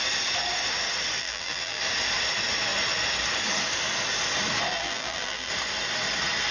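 Steady steam hiss from the C62 steam locomotive standing in steam while it is turned on a turntable.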